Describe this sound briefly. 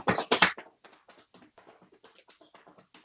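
Flat hands rapidly tapping the legs through trousers.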